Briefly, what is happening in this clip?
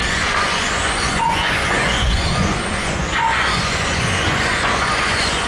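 Mini-Z 1:28-scale electric RC cars running laps on a carpet track: faint whine of the small motors and tyre noise, with a few knocks as cars hit the barriers.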